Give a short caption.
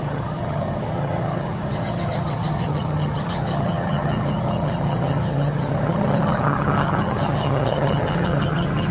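Eurocopter EC155B twin-turboshaft helicopter approaching.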